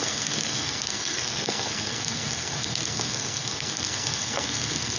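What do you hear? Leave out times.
Asparagus sizzling in a hot cast-iron Dutch oven just taken off the fire: a steady hiss with scattered small pops, the iron still holding enough heat to keep cooking.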